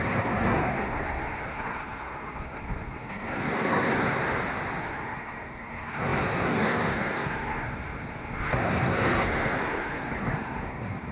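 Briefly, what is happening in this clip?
Black Sea surf breaking on a pebble beach.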